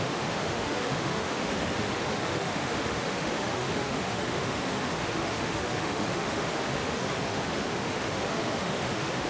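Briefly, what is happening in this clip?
Glacial meltwater river rushing through whitewater rapids over boulders: loud, steady churning of water with no let-up.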